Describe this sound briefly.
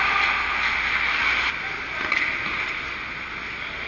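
Ice hockey skates scraping and carving across the ice in a steady hiss, broken by several sharp clacks of sticks and puck.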